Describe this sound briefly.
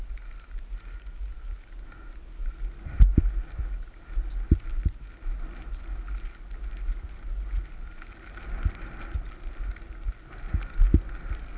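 Low wind rumble on an action camera's microphone while riding down through deep powder, broken by irregular thumps as the board and camera jolt over the snow.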